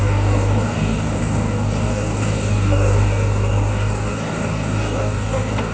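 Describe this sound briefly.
JCB 3DX backhoe loader's four-cylinder diesel engine running steadily while the machine digs, its low note growing louder and softer in stretches as the load changes.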